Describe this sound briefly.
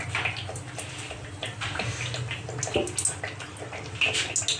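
Mathri dough pieces deep-frying in oil on a low gas flame.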